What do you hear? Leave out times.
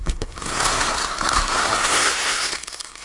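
Foil wrapper of a Bowman Draft baseball card pack crinkling as it is torn open.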